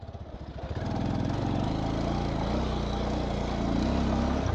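Bajaj Pulsar 220's single-cylinder engine pulling the motorcycle along a dirt road. The throttle opens in the first second and the engine then runs steadily under load.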